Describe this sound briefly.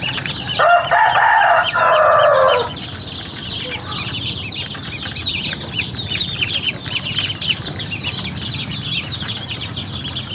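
A flock of ducklings peeping constantly in a dense, high-pitched chatter.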